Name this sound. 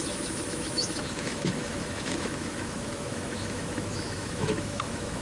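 outdoor ambience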